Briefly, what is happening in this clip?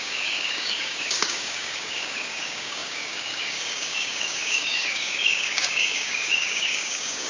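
Japanese green woodpecker chiselling out its nest hole in a tree trunk: a few scattered sharp knocks, over steady chirping and trilling of songbirds.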